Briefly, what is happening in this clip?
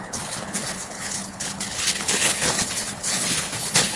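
Dogs' paws crunching and scuffing in snow as they run and dart about, an irregular crackle of many small steps.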